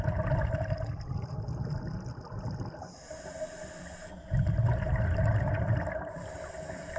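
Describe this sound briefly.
A scuba diver breathing underwater.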